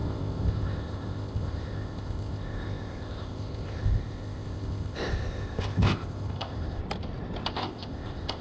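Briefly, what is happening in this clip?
Rental bicycle ridden along a paved path: a steady low wind rumble on the action-camera microphone with tyre noise, and frequent clicks and rattles from the bike's metal front rack and frame over bumps, a few of them louder knocks.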